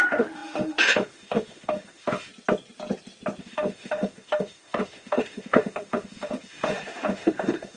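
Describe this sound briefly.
Wooden pestle pounding in a mortar.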